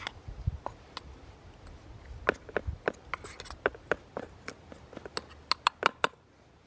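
Utensils and containers knocking while biscuit ingredients are measured and mixed: a brief rustle, then a run of sharp, irregular clicks and taps, the loudest near the end.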